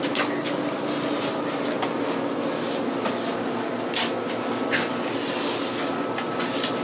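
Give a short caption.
Scattered knocks and scrapes from a push broom on concrete as two springer spaniel puppies bite and tug at it.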